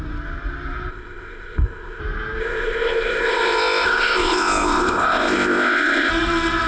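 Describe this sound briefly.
Racing engine heard onboard, running hard with its pitch rising and falling as it revs up and backs off around the laps.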